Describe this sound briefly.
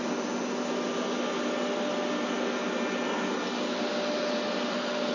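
Double-screw AB co-extrusion blown film machine running: a steady whir and airy hiss from its extruder drives and cooling-air blower, with a couple of steady hum tones over it.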